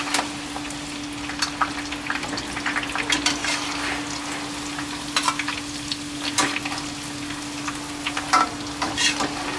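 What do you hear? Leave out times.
Sliced shallots deep-frying in a wok of hot oil: a steady sizzle with scattered crackles and clicks as a perforated metal skimmer stirs and lifts them.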